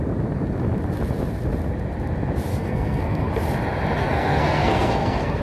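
Wind rumbling on the microphone, with a rushing sound that swells and fades a little after the middle.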